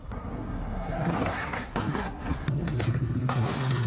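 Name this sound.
skateboard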